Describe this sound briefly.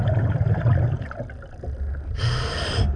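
A diver breathing through a regulator underwater.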